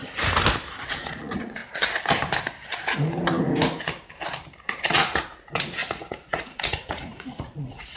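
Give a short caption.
Paper and cardstock being handled and pressed flat on a cutting mat: repeated rustles and light knocks, with a few short, low voice-like sounds in between.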